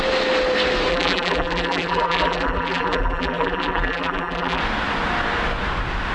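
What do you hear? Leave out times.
Boeing 777F freighter's GE90 turbofan engines on final approach and landing: a loud, steady jet roar.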